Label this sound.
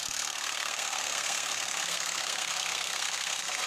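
power tool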